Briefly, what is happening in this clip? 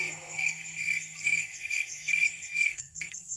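Frogs and insects calling.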